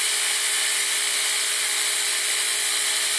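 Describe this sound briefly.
Belt grinder running steadily with a steel push-dagger blade held against the moving belt to grind its bevel, giving an even, high hiss of abrasive on steel.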